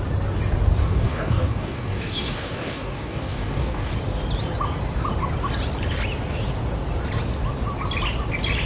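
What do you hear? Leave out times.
West African tropical forest ambience.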